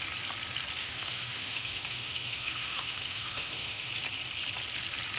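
Whole sardines frying in a pan of hot oil: a steady, dense sizzle with small scattered crackles. By the cook's rule, oil still sizzling like this means the fish is not yet cooked through.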